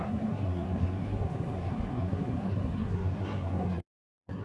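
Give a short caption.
Steady low roar of a gas stove burner running under a large iron wok of heating oil, with a couple of faint clicks.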